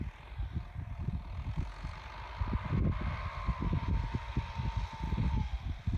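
Wind buffeting the microphone in uneven gusts, the strongest about three seconds in, over the faint drone of a distant New Holland TD90D tractor pulling a harrow across a ploughed field. The engine note comes through most clearly in the middle, then drops slightly and fades.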